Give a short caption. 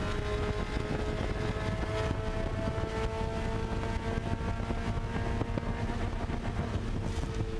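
Spec Miata race car's four-cylinder engine under hard acceleration, heard from inside the cockpit.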